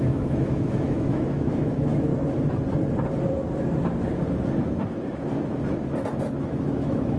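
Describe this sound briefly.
Diesel shunting locomotive working steadily ahead of the train, heard from an open carriage window: a continuous engine drone over rail and running noise.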